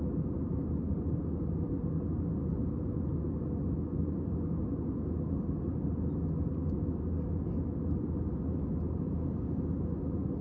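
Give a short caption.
Cabin noise of an Airbus A320neo at cruise, heard from a window seat over the wing. It is a steady, low, even rush of airflow and its Pratt & Whitney PW1100G geared turbofan engines, with a faint constant hum on top.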